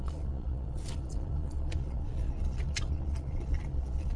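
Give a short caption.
Close-up chewing and wet mouth noises of a person eating chicken with their fingers, with scattered small clicks and smacks over a steady low hum.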